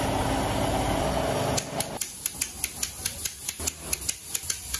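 A hand-held pneumatic wrench runs steadily for nearly two seconds and stops. Then a long ratcheting torque wrench clicks sharply in quick, slightly uneven succession, about four clicks a second, as it tightens crankshaft bearing cap bolts on an Isuzu 4HK1 engine block.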